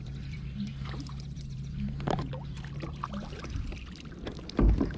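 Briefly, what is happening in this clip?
Spinning reel being cranked as a fish is reeled in: a low steady hum with light clicking.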